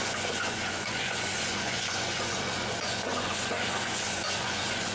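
Chopped onion sizzling in oil in an aluminium saucepan, stirred with a wooden spoon that knocks against the pan a few times.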